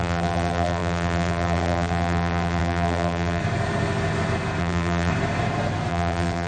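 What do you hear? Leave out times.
A 1994 Ford 4.9L inline-six engine idles while starting fluid is sprayed around the intake gaskets in four hissing aerosol bursts. The idle speed slowly rises and falls as the ether is drawn in, the sign of a vacuum leak at the gasket between the throttle body and the plenum.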